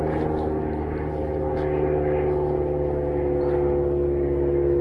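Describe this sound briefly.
A steady engine drone whose pitch falls slowly and evenly throughout.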